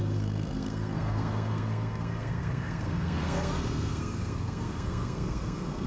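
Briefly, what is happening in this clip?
Town road traffic, with motor vehicle engines running steadily close by, heard from a bicycle riding along the road.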